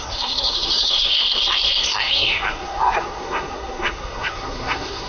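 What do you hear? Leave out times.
Songbirds chirping and calling.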